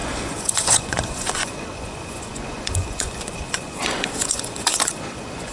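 A lubricated latex condom being stretched and worked over a Glock pistol's grip and magazine base, giving scattered small clicks, crinkling and snaps as the rubber strains and tears.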